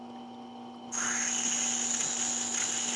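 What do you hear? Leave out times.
Electric wet grinding wheel's motor running with a steady hum.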